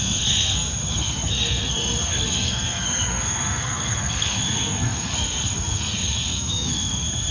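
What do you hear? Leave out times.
Steady high-pitched insect drone with continuous rapid chirping, over a low background rumble.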